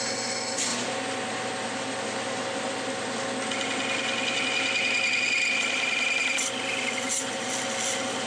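Clausing metal lathe running with a steady motor and gear hum as a cutoff tool is hand-fed into spinning brass stock to part it off. A high whine joins about four seconds in and fades about three seconds later.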